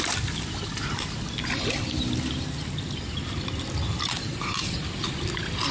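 Water sloshing and trickling against the hull of a narrow fishing boat, over a low steady rumble, with a few light knocks. The sound drops out briefly near the end.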